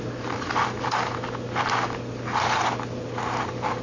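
Plastic layers of a six-layer Royal Pyraminx twisty puzzle being turned by hand: a series of about six short plastic scrapes and clicks as the pieces slide past each other.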